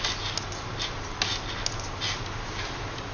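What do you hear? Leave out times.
Metal knitting needles clicking and tapping irregularly as stitches are purled, with light rustling of yarn, over a low steady hum.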